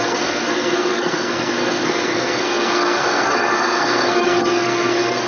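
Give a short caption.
Hoover Dimension Supreme upright vacuum, its motor freshly rebuilt with new bearings, running steadily on carpet.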